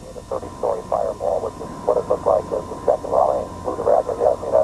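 A voice talking through a small radio speaker, thin and tinny, starting about half a second in and running on, over a steady electrical whine.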